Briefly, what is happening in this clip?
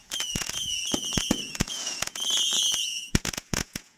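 Fireworks display at close range: a dense, rapid barrage of bangs and crackles with a high, wavering whistling running over them.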